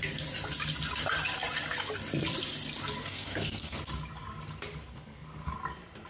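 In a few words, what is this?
sink tap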